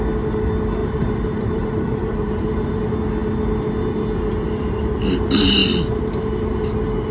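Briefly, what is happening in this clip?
Cabin noise of an Akasa Air Boeing 737 MAX rolling down the runway after touchdown: a steady loud rumble from the engines and the wheels.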